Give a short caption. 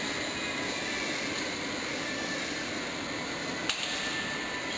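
Toyota forklift running steadily as it inches forward to set its raised load on a stand.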